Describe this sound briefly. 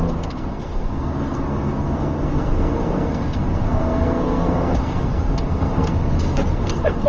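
BMW M2 Competition's 3.0-litre twin-turbo straight-six (S55) pulling, heard from inside the cabin over a steady rumble of tyres and road.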